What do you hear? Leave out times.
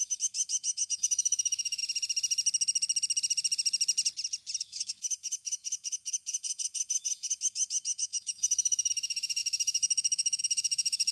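Sunda pygmy woodpecker (pelatuk sampit) calling.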